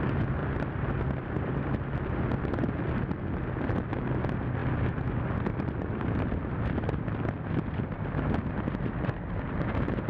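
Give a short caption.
Yamaha TDM motorcycle's parallel-twin engine running at a steady cruising speed, a low even drone under heavy wind rush buffeting the bike-mounted camera's microphone.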